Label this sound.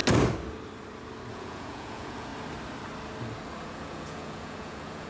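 car hood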